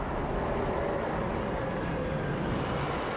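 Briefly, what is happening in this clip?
A mixed freight train passing close by, hauled by an electric locomotive.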